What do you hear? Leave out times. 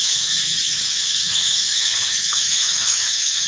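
A steady, dense chorus of insects making a continuous high-pitched hiss.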